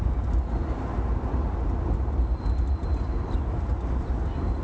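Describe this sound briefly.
Steady low rumble of a Ford Crown Victoria's 4.6-litre V8 and tyres in stop-and-go city driving, heard from inside the car through the windshield.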